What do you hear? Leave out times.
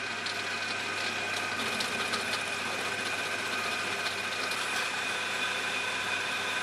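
Metal lathe drilling into a spinning metal bar with a large twist drill, running steadily.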